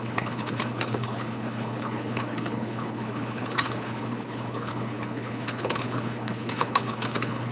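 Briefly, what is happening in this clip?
Typing on a computer keyboard: quick runs of key clicks with short pauses between words and phrases, over a steady low hum.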